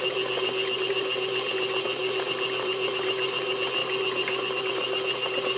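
Electric stand mixer running at a steady speed, its beater creaming a thick butter-and-sugar cake batter in a metal bowl; an even motor hum with a high whine over it.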